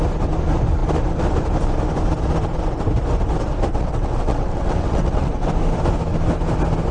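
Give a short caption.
Cab noise of a VW T3 camper van cruising at motorway speed in fifth gear: the swapped-in 1.9 AHU TDI diesel running steadily under load, mixed with road and wind noise. It is a loud, unchanging low drone.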